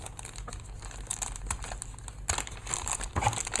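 Clear plastic packaging bag crinkling continuously as hands handle the bagged wired earphones inside it, with many small irregular crackles.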